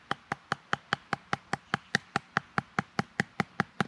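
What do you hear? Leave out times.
A wooden log used as a mallet knocking a wooden stake into the ground: a single knock.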